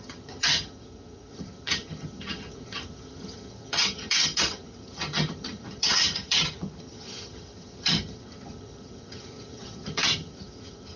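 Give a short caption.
Irregular clanks and clicks of a metal spray boom tube and its bracket being handled and fitted together. The sounds come in scattered clusters, with a few sharper knocks standing out.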